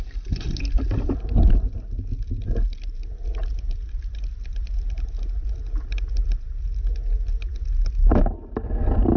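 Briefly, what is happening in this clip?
Underwater sound picked up by a camera in its housing: a low rumble of water movement with scattered sharp clicks and knocks.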